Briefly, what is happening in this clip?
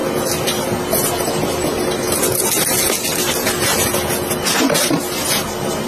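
Knife cutting up a raw chicken on a plastic cutting board.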